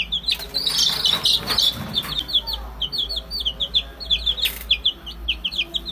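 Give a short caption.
Baby chicks peeping.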